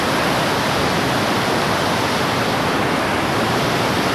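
Fast-flowing floodwater rushing past, a loud, steady wash of water noise.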